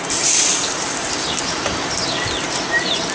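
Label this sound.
simmering skillet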